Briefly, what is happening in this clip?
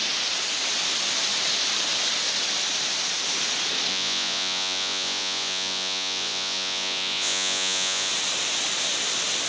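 Small waterfall cascading over rocks: a steady, loud rush of falling water.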